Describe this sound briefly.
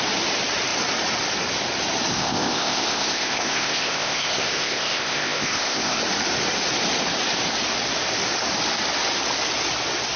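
Small waves lapping and washing onto a sandy beach in shallow water.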